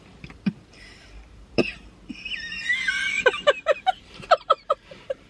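A woman laughing in fits: a couple of short, sharp breaths early on, then a high wavering squeal of laughter about two and a half seconds in that breaks into a run of quick, short laughs.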